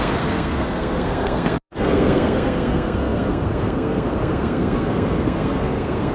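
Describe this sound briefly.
Surf breaking and washing up a sandy beach, with wind buffeting the microphone.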